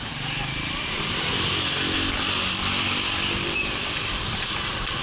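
A motorcycle passing in the street, its engine note swelling to its loudest about one and a half to two and a half seconds in and then fading. A short high beep about three and a half seconds in.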